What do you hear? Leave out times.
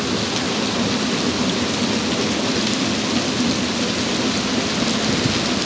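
Heavy rain pouring down on an open narrow-gauge railway carriage as the train runs, a dense steady hiss over a low rumble, with a couple of sharp knocks.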